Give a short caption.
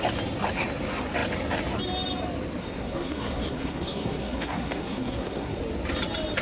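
Metal spatula scraping and knocking around a large wok as vegetable masala sizzles in it.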